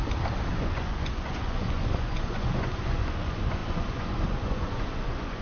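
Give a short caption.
Wind rushing over the microphone of a camera on a moving bicycle, over the steady rumble of the bike's tyres on paving and cobbles, with a few sharp clicks and rattles.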